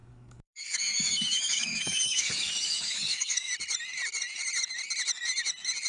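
A brood of common kestrel nestlings begging all at once while the female shares out prey: a shrill, wavering ruckus of many overlapping calls that starts abruptly about a second in.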